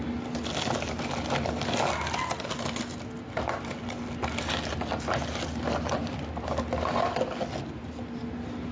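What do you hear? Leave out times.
Plastic toy tea set being handled: hollow plastic cups, basket and teapot knocking and clicking against each other.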